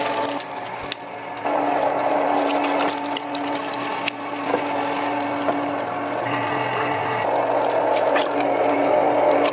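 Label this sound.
meat grinder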